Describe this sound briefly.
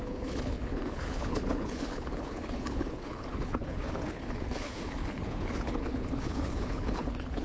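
Giant Reign E+1 e-mountain bike ridden along gravel and a leaf-covered dirt trail: a steady rushing noise of wind and rolling tyres, with scattered clicks and rattles from the bike over the rough ground.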